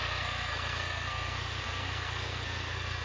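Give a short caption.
Triumph Sprint GT 1050's inline three-cylinder engine idling steadily.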